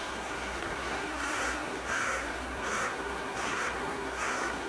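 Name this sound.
crow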